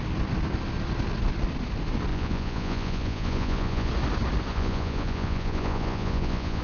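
Steady wind rush buffeting the microphone of a Kawasaki Ninja 650 sport bike at highway cruising speed, with the motorcycle's engine and road noise running under it.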